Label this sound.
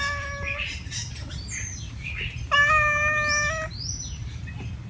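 cat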